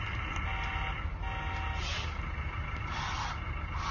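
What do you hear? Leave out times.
LESU model tracked skid steer loader running under radio control: a steady low hum, with repeated bursts of higher whirring and hissing as its tracks drive and its arm and bucket move.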